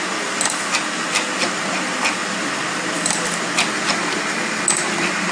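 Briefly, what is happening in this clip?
Computer mouse clicking at irregular intervals, short sharp clicks, some in quick pairs, over a steady hiss.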